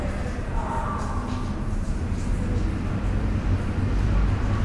gospejna ulica, maribor - raindrops deep inside
Maribor, Slovenia, 20 August 2014